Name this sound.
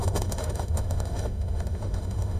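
plastic bag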